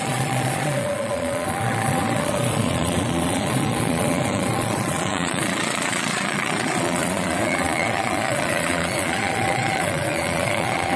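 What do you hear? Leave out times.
Level-crossing warning alarm sounding two alternating tones in a steady repeating pattern. Under it runs the noise of a CC 201 diesel-electric locomotive and a long train of empty flat wagons rolling past.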